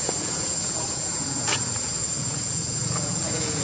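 Steady high-pitched drone of an insect chorus in woodland, with one sharp click partway through.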